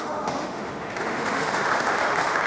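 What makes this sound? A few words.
crowd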